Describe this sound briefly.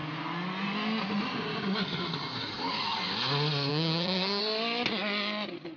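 Citroën DS3 rally car engine revving hard as the car slides sideways through a hairpin, its tyres skidding on the tarmac.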